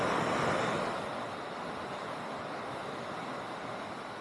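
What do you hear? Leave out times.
Geothermal steam vent (fumarole) hissing steadily.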